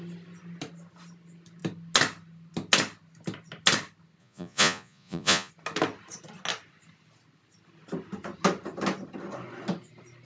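A nail gun firing nails into wood as a drawer front is fastened on: a series of sharp shots, each under a second apart, then a short lull and two more shots near the end. A low steady hum runs underneath.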